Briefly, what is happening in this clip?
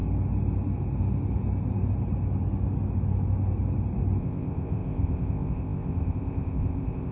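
Steady rumble of a JR Yamanote Line commuter train running, heard from inside the passenger car, with a low hum and a faint high whine through most of it.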